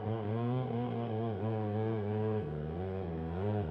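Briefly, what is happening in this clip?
Stihl 070 two-stroke chainsaw ripping a log lengthwise, its engine speed rising and falling as the chain bites into the wood.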